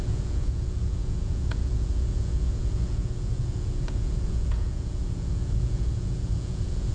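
Steady low rumble of running woodshop machinery, with a faint hum over it and a few light ticks.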